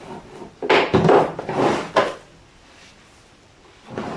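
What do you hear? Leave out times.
Plastic clunks and knocks of a Lionelo ISOFIX child car seat as its recline mechanism is released and the seat shell is tipped back on its base.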